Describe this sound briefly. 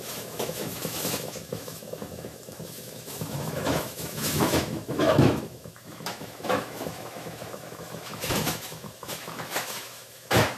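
Kitchen clatter: scattered knocks and clunks of cupboard doors and cookware.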